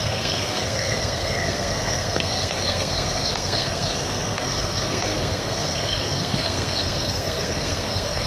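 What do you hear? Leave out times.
Forest insect chorus.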